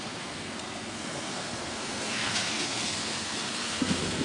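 Steady rain hissing on a wet street. The hiss swells briefly about halfway through, and a low rumble joins it near the end.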